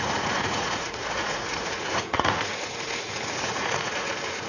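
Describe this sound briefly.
Stick-welding arc from a Jasic ZX7-200PRO inverter welder cutting through steel with an electrode: a continuous crackling, sizzling arc that holds without breaking.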